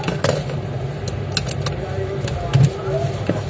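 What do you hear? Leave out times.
Scattered sharp clicks and taps of a Vivo V21's plastic mid-frame and parts being handled and pressed into place during reassembly, over a steady low hum.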